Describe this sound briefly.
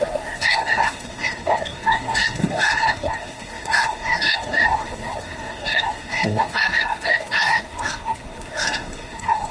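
A flock of snow geese calling: many short, high, overlapping honks.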